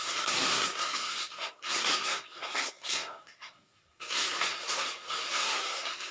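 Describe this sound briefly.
Thin plastic packaging bag crinkling and rustling in irregular bursts as hands handle it.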